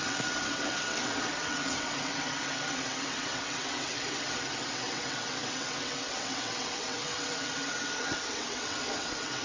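bObsweep bObi robot vacuum running steadily as it travels across a tile floor: an even motor hum with a faint high whine over it.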